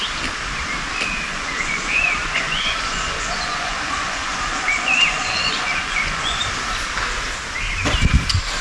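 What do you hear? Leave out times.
Small birds chirping and twittering in many short calls, with a few low thumps.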